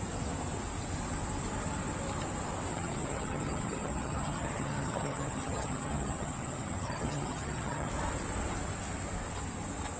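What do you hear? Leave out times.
Night-time chorus of crickets: a steady, continuous high-pitched chirring, with a couple of faint brief clicks.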